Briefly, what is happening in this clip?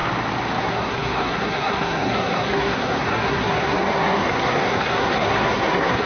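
Heavy equipment engines running steadily, the crane truck's engine among them.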